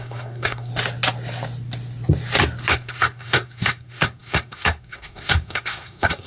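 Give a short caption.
Fortune-telling cards being handled and laid down one by one on a table: faint scattered card clicks.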